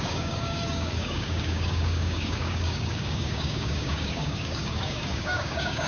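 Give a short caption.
Steady splashing of water falling from a fountain into a koi pond.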